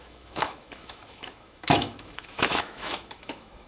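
A few short, scattered rustling and handling noises, four or so brief scuffs and rustles at a counter.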